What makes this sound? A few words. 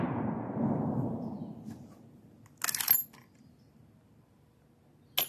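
rifle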